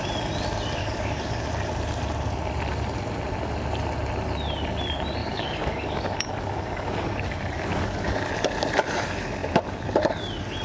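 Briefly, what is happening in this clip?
Steady hiss of a portable gas stove's burner under a pot of simmering curry.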